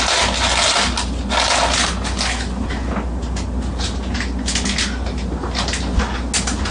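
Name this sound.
plastic bag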